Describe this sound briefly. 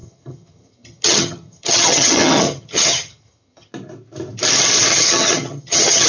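Catpower 4226 cordless impact driver boring into an old timber beam with a 20 mm spade bit.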